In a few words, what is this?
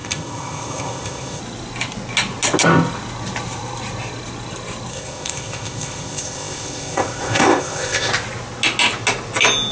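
screwdriver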